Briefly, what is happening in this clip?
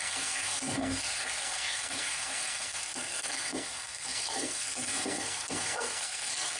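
Spice paste sizzling in oil in a metal kadai as a metal spatula stirs and scrapes through it, with scattered clicks and knocks of the spatula against the pan. The masala is being fried down until the oil separates from it.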